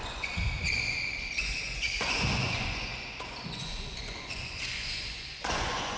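Badminton rackets hitting a shuttlecock back and forth in a doubles rally, a few sharp hits seconds apart, each trailing off in the echo of a large hall, with sports shoes squeaking on the court floor between them.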